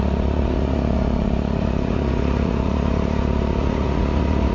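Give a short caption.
A tuned 125cc motorcycle engine with modified intake and exhaust, running steadily under way.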